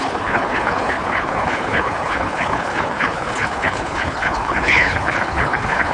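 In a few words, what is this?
duck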